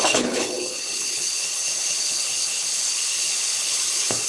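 Compressed air hissing steadily, with a thin high whistle, as it drives a hydraulic cylinder through temporary air fittings. A short louder rattle comes in the first second and a single click near the end. Leftover hydraulic fluid in the cylinder is, he thinks, making its motion jerky.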